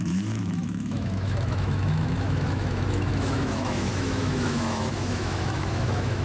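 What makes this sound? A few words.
race car engine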